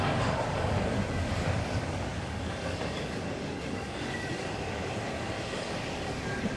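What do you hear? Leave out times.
Loaded double-stack intermodal container well cars rolling past close by: a steady rumble and clatter of steel wheels on the rails, with thin, steady high-pitched wheel squeal running through it.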